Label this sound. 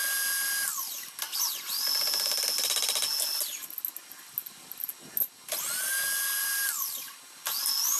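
electric motor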